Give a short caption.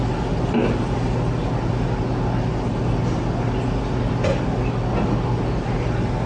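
A steady low hum.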